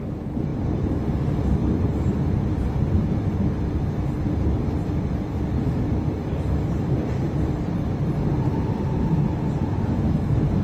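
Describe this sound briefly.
Inside an Irish Rail 8520 class DART electric train under way: steady rumble of the wheels on the track.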